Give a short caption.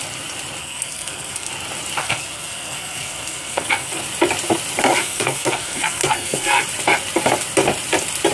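Chopped shallot and garlic sizzling in oil in a nonstick frying pan.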